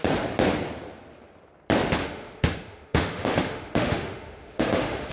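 Multi-shot firework cake firing aerial shells in sequence: a string of sharp bangs, each trailing off in an echo, with a lull of about a second after the first few.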